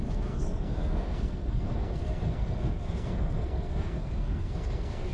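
Electric commuter train running along the track, heard from inside the carriage: a steady low rumble of wheels on rails.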